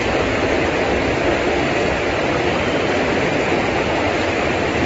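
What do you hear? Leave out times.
Mountain stream flowing: a steady, even sound of running water.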